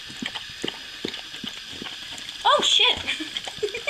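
A mother dog licking her newborn puppy clean after birth: a run of small wet licking and smacking sounds. About three-quarters of the way in comes a short high-pitched cry that rises and falls.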